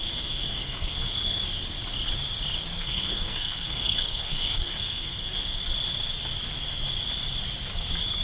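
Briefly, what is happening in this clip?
A chorus of insects chirping steadily in high, pulsing bands.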